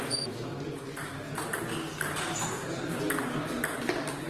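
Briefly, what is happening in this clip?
Table tennis ball clicking back and forth in a rally, struck by the bats and bouncing on the table, one player's penhold bat faced with long-pimpled rubber.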